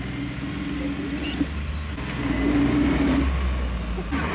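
Mahindra Bolero's diesel engine revving under load as the stuck SUV struggles for grip. The revs swell about halfway through and then drop back.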